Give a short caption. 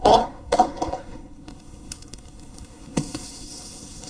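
Aluminium colander clanking against a metal basin.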